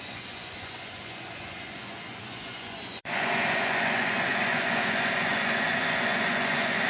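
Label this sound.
table saw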